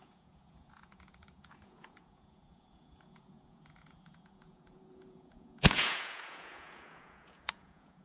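A single rifle shot about five and a half seconds in: one sharp crack followed by about a second of echo dying away. Nearly two seconds later comes one short, sharp click, and before the shot there is only faint rustling.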